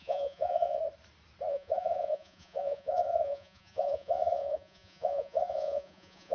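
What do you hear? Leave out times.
Spotted dove cooing.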